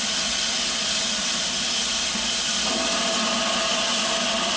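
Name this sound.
steam locomotive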